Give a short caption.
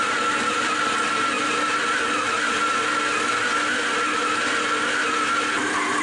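Electric stand mixer running at high speed with a steady motor whine while it kneads bread dough to develop the gluten.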